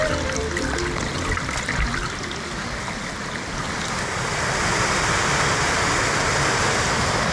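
Water running over mossy rocks in a small stream, growing louder about halfway through into the steady rush of a small cascade.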